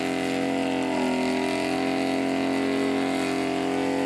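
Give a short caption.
Cruiser motorcycle engine held at high revs through a burnout, the rear tyre spinning on the pavement.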